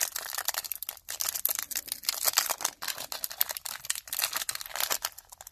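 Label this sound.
foil wrapper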